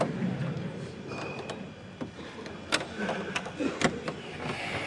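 Scattered sharp clicks and knocks from computer equipment being handled on a desk, over a low murmur in a large hall.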